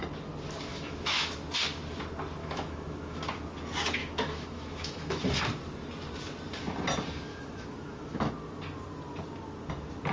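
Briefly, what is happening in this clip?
Scattered clinks, knocks and clatter of dishes, bowls and a knife being handled and set down on a kitchen counter.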